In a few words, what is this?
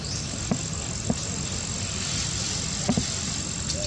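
monkey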